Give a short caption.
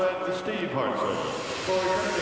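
A TV commentator laughing in breathy chuckles over steady arena background noise.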